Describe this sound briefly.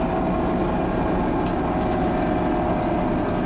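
Inside a 2008 Solaris Urbino 12 city bus under way at a steady speed: the DAF PR183S3 9.2-litre diesel drones steadily, its note drifting slightly up and down, over road noise and a few faint rattles.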